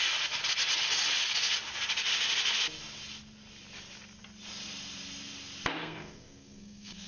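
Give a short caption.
Two long bursts of loud hissing with shorter hisses around them, between sharp clicks and knocks of tools on a bike.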